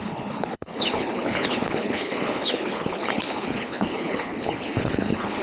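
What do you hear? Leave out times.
Steady high insect chirring over the water.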